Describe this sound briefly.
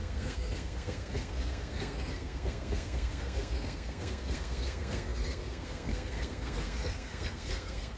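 Loaded coal wagons of a freight train rolling past.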